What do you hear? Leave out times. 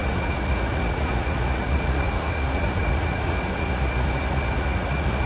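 Steady cockpit noise on a Boeing 747's flight deck: a constant low rumble with a thin, unchanging high whine above it.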